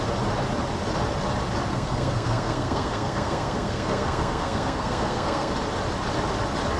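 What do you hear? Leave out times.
Heavy rain pouring down in a steady, even downpour.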